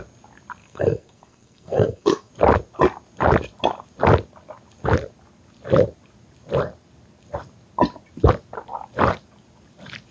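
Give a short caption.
Close-miked gulping as a person chugs cold milk straight from a one-litre jug.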